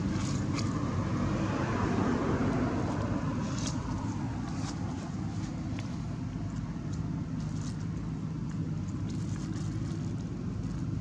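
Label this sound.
traffic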